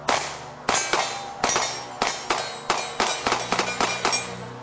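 Two 9mm SIG Sauer pistols, a P228 and a P226, firing a rapid string of shots, with steel targets clanging and ringing as they are hit. The firing stops about four seconds in.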